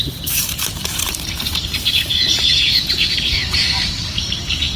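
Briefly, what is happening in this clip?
Birds chirping and twittering, a dense, continuous chatter of small calls.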